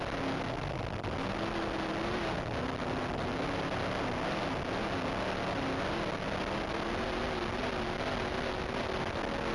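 Dirt modified race car's V8 engine heard from inside the cockpit, loud and distorted, its revs falling and rising several times as the throttle comes off and on, over heavy wind and track noise.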